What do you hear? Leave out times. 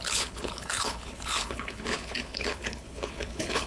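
Close-miked eating of fried cheese balls dipped in seasoned chicken sauce: repeated bites and crunches with chewing and wet, sticky mouth sounds.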